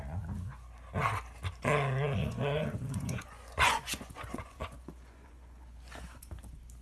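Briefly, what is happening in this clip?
A standard poodle and a toy Manchester terrier fighting.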